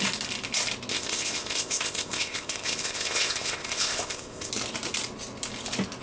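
Foil wrapper of a football trading-card pack crinkling and crackling in quick irregular bursts as hands tear it open, dying away near the end.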